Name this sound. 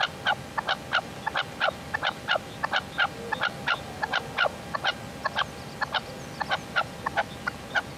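partridge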